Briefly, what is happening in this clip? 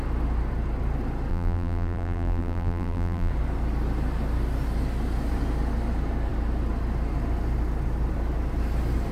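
Street traffic.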